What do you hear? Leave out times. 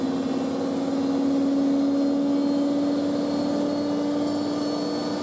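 Casatta by Hotpoint WM63 Aquarius 1100 washing machine spinning: a steady motor whine that rises slowly in pitch.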